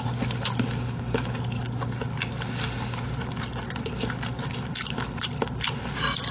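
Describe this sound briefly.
Close-miked eating sounds: chewing and biting mouthfuls of raw salmon and beef tartare, with scattered sharp clicks of chopsticks against dishes, over a low steady hum.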